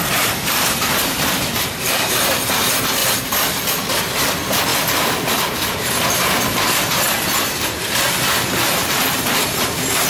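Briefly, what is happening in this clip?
Freight train of open coal wagons rolling past close by: a steady loud rumble with a continuous clatter of wheels over the rails.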